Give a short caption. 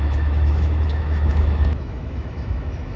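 Low rumble of a distant train, swelling a little, with a faint steady high whine over it.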